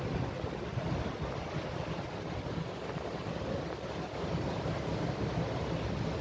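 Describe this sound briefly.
Star Ferry's engine running with a steady low drone under the rush of harbour water and wind on the microphone.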